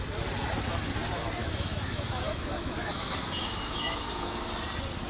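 A steady low rumble with an even background hiss, under faint voices of people talking nearby; it cuts off suddenly near the end.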